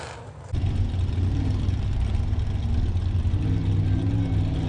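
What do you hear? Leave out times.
Full-size Ford Bronco mud truck's engine revving hard, its pitch rising and falling again and again as the truck churns through deep swamp mud and water.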